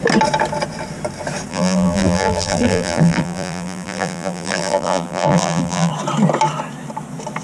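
Metal clanks and scraping of a pry bar and hands working a stuck transmission loose under a vehicle: a handful of sharp knocks spread through, with rubbing and scraping between them.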